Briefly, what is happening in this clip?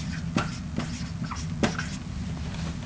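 Dry-erase marker writing on a whiteboard: faint scattered taps and short squeaky strokes over a steady low hum.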